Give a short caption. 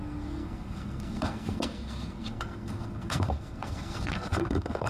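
A ginger kitten pouncing at a string toy and a small paper carton box, knocking and scuffing the box across a carpet: scattered sharp taps.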